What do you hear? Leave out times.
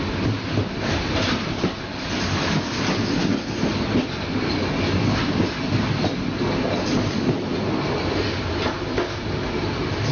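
Passenger train coaches running on jointed track: a steady rolling rumble with the wheels clicking over rail joints, and now and then a faint high squeal from the wheels.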